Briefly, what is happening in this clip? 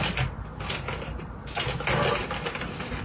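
Paper rustling and crinkling as the backing sheet of a heat transfer is handled and lifted off a metal tray.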